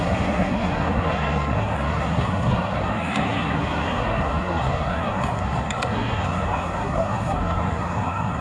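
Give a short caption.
Distant paramotor engine droning steadily as the powered paraglider flies overhead.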